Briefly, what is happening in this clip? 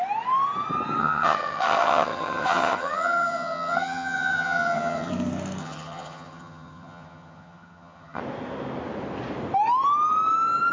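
Emergency-vehicle sirens wailing, rising and falling in pitch, in several clips cut one after another.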